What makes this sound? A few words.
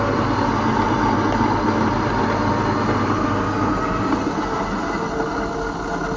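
coffee grinder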